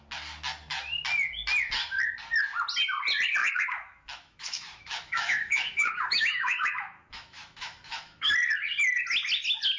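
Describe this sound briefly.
White-rumped shama singing.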